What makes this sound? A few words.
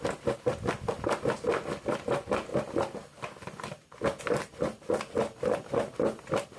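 food container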